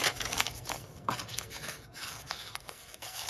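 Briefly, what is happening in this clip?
Sheets of aged paper and newsprint rustling and crinkling as they are handled, shuffled and folded.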